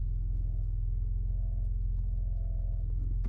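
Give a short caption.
Mitsubishi Pajero's 3.0-litre V6 engine and drivetrain running steadily while driving off-road, heard inside the cabin as a low, steady drone.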